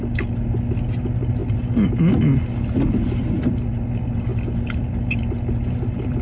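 Steady low hum of an idling car, with small clicks and scrapes of a plastic spoon in a paper cup. A short wavering hum of a voice comes about one and a half seconds in.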